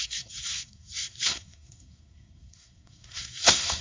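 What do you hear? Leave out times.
Evergreen boughs rustling and swishing as a bundle of them is gathered up and handled.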